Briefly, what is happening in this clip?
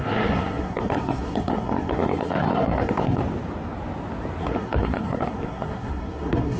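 Aerial fireworks going off: a string of sharp single booms from bursting shells, with several spells of dense crackling.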